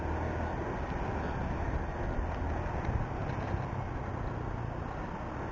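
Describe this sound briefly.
Steady wind rush over an action camera's microphone while riding a motorbike, with the bike's engine running underneath and passing road traffic.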